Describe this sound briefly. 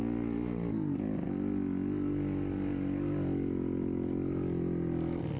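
Motorcycle engine running steadily as the bike is ridden.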